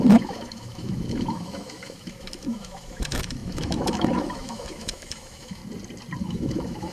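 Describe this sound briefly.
Scuba diver's exhaled breath bubbling out of the regulator, heard underwater.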